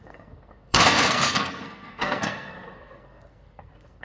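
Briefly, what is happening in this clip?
A 500 lb barbell deadlifted for reps.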